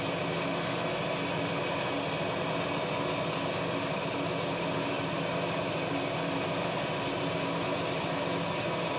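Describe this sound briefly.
Milling machine spindle running steadily while a small end mill cuts thin aluminium plate. It makes a continuous, even machining sound made of several steady tones.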